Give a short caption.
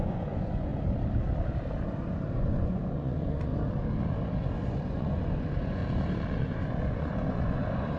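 Light aircraft's piston engine and propeller running nearby.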